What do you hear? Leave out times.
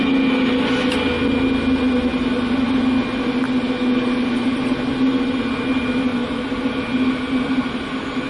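Cockpit noise of a Fokker 100 jet during takeoff.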